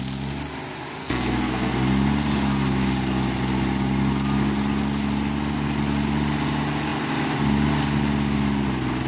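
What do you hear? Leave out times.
Red Roo tracked stump grinder's 33 hp engine running under load as its cutter wheel grinds into a liquid amber stump.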